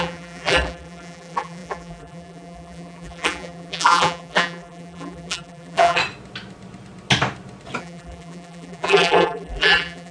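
A metal pan knocking and clanking against the stove and other cookware as it is handled: about ten sharp knocks. Near the end, a steady sizzling hiss starts from the hot, burnt potassium nitrate smoke-bomb mixture.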